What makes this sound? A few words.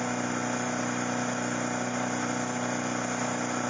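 boat engine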